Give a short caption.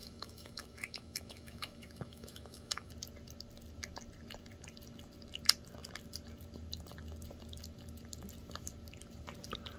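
A cat eating wet canned food from a stainless steel tray: quiet, irregular wet chewing and small clicks of teeth and tongue, a couple of them louder, over a faint steady hum.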